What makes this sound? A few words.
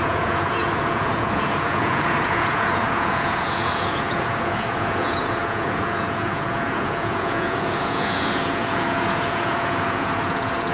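birds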